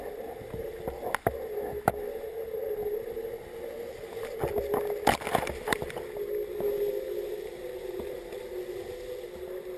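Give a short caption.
Sea spray and waves breaking over a camera low on the hull of an IMOCA 60 racing yacht sailing fast through rough water.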